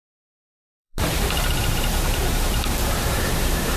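Dead silence for about the first second, then faint steady room tone: a hiss with a low hum, broken by a couple of faint ticks.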